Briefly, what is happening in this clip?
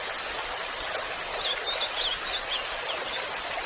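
A songbird singing in repeated bouts of quick chirps and trills over a steady rush of flowing water.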